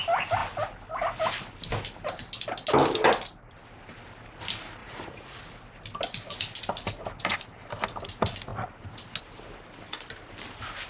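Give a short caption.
Guinea pig wheeking, the excited 'pui pui' begging calls it makes when it hears lettuce being washed for it. A quick run of repeated calls comes first.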